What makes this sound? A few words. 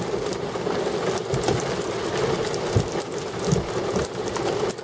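rain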